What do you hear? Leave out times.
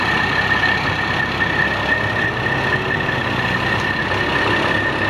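Heavy engine idling steadily.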